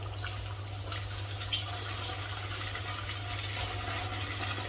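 Stuffed bread rolls (bondas) frying in hot oil in a kadhai: a steady sizzle with faint crackles, over a low steady hum.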